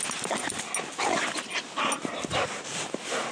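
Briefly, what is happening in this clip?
A black dog making short excited whines as it jumps up and bounds about, with many sharp clicks and scuffles.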